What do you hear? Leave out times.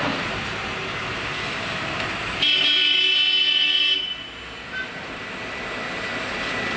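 Diesel engine of a Kirow rail crane running steadily at a track-laying worksite.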